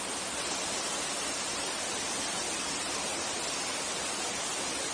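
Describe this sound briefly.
Steady rush of a mountain waterfall cascading down a rock face, an even hiss that does not change.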